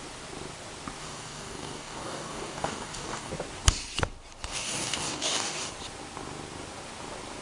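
A domestic cat purring steadily while being groomed with a brush. About three and a half seconds in there are two sharp knocks, followed by a second or so of rustling.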